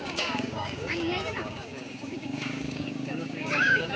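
Several people's voices talking and calling, over a steady run of light knocking.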